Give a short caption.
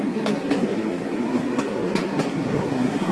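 Railway carriage running along the track: a steady rumble of wheels on rails, with irregular sharp clicks as the wheels pass over rail joints.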